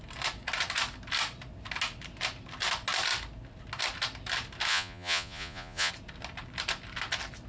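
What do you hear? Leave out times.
3x3 Rubik's cube being turned rapidly with one hand: quick runs of plastic clicks as the layers snap round during a speedsolve.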